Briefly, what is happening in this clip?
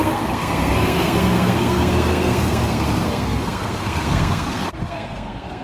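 Diesel Autocar ACX garbage truck with a McNeilus ZR automated side-loader running and revving to drive the hydraulic arm.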